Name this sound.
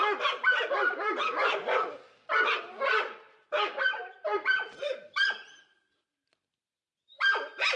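dog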